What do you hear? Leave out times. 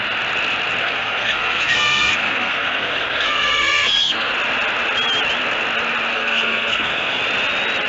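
Bald eagle nestlings peeping while being fed.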